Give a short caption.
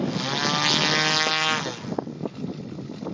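Giant-scale Fokker Dr.I model plane's engine running on the ground with a low uneven rumble.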